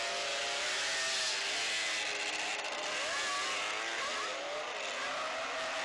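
Two-stroke speedway sidecar engines, among them a Suzuki GT750 triple, racing at full throttle. Several engine notes rise and fall over one another as the outfits accelerate and ease off.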